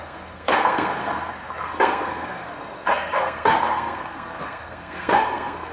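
Tennis balls struck by rackets in a rally, opening with a serve: four sharp pops about a second and a half apart, each echoing in the large indoor hall, with fainter knocks between two of them.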